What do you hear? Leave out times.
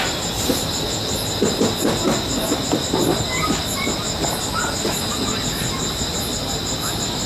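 Steady pulsing chorus of crickets chirping throughout.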